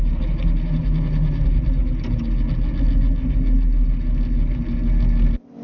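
Onboard sound of a drag racing vehicle running down the strip: a steady engine drone under heavy wind rumble on the microphone. The sound cuts off suddenly near the end and gives way to a lighter motorcycle engine running.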